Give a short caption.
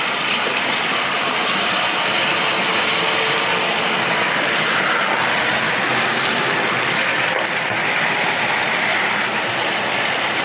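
Long train of OO-gauge model railway wagons running along the track: a steady rattling clatter of small wheels on model rail.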